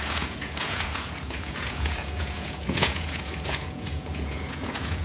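Steady low hum, with paper sheets rustling in the first second or so and a single sharp knock about three seconds in.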